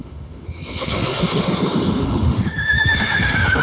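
A horse whinnying: one long, wavering call that starts about a second in and falls slowly in pitch.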